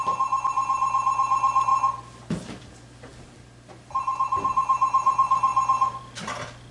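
Landline telephone ringing twice, each ring a rapid warbling trill about two seconds long, followed by a short clatter as the handset is picked up near the end.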